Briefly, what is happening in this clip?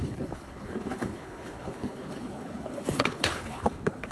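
Skateboard wheels rolling on smooth concrete, broken by repeated sharp clacks of the tail popping and the board landing during flatground flip tricks.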